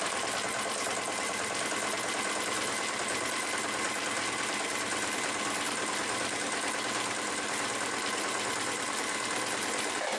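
Sewing machine running at a steady speed, its needle punching stitch holes through a sheet of paper for a stitches-per-minute speed test. It starts abruptly and stops near the end with a sharp click.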